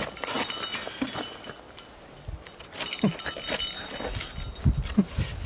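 Handling noise from a large moose antler being picked up off gravel: scattered scrapes, knocks and clatter, with rustling throughout.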